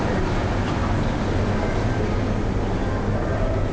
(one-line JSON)
{"title": "Empire Riverside Hotel", "date": "2009-10-31 16:00:00", "description": "Aus der Serie \"Immobilien & Verbrechen\". Gedämpfte Atmosphäre im Luxushotel: der diskrete Sound der Bourgeoisie.\nKeywords: Gentrifizierung, St. Pauli, Brauereiquartier", "latitude": "53.55", "longitude": "9.96", "altitude": "25", "timezone": "Europe/Berlin"}